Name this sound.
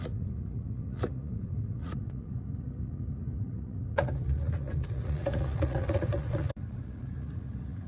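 knife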